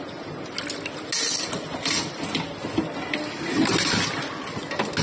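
Small snail shells clinking and rattling against a metal pot as the snails are stirred and rinsed in water, with a few sharp clinks and a longer, louder rattle about four seconds in.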